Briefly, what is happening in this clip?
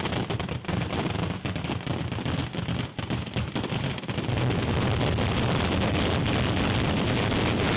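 Fireworks display.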